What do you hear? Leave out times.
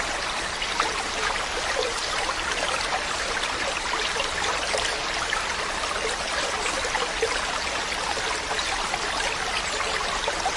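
A stream flowing steadily: an even babble of running water, flecked with small splashes and trickles.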